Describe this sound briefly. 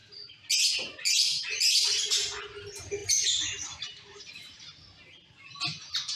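A colony of zebra finches calling.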